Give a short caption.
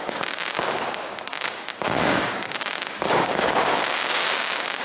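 Aerial fireworks going off.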